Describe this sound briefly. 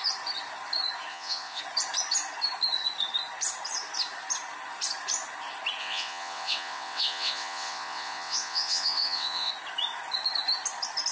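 Young male sunbird of the kind kept in Indonesia as 'kolibri ninja' singing continuously: a rapid stream of high, thin chirps and short sweeping trills with hardly a pause.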